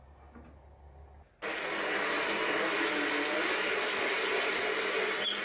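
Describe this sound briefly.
Benchtop drill press running steadily as its twist bit bores into a block of pallet wood.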